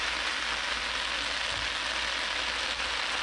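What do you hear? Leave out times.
Water spinach and garlic sizzling steadily in a hot nonstick pan while being stir-fried with wooden chopsticks, with a few light knocks.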